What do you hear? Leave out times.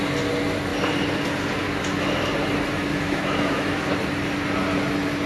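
Steady low machine hum of the room.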